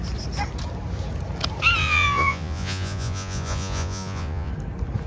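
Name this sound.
cat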